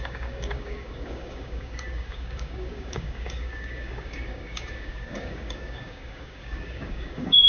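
Wooden stir stick faintly clicking against the sides of a clear plastic cup while resin is stirred, about two clicks a second. A brief high squeak near the end is the loudest sound.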